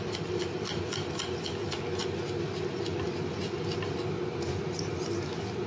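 Wire balloon whisk beating thin gram-flour batter in a ceramic bowl, its wires clicking and tapping irregularly against the bowl a few times a second, over a steady low hum. The batter is being beaten to work out the lumps.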